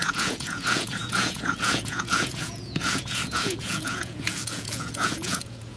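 Stone roller rocked back and forth over a flat grinding stone (shil-nora), grinding rice into paste: a rhythmic rasping scrape of about three strokes a second, with a short pause midway, stopping about five and a half seconds in.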